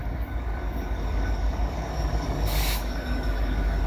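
Canadian Pacific freight train's lead diesel-electric locomotives, an EMD SD70ACu and a GE ES44AC, passing close by with a steady heavy rumble of engines and wheels on rail. A short burst of hiss comes nearly three seconds in.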